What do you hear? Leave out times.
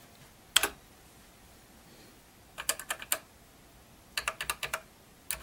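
A TRS-80 Model I keyboard being typed on.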